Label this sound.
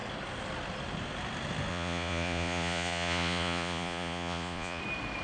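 traffic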